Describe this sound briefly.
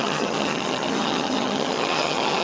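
Several Rok 125 cc two-stroke racing kart engines running at high revs as a group of karts goes by on the circuit, a steady buzzing with engine tones that shift in pitch.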